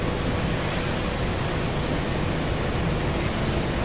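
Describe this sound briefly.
Steady machinery noise from a foundry pouring machine and its moulding line as molten metal is poured into a row of moulds.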